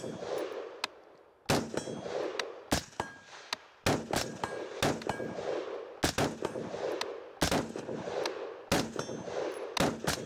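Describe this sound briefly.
Two AR-15-style rifles, one fitted with a suppressor, firing a fast, irregular string of shots, some in quick pairs, with a short metallic ringing after several of them.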